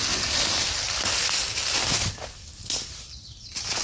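Footsteps through dry leaf litter and twigs on a forest floor: a rustling shuffle with three sharp clicks or snaps, the last and loudest about two and a half seconds in.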